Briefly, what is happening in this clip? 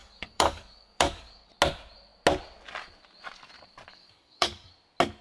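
Wooden mallet pounding on the logs of a log bed frame.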